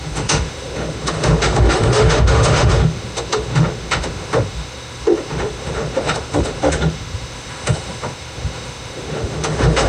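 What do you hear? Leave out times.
Sewing machine stitching an appliqué letter onto a towel, running in stop-start runs: a short burst, a longer run.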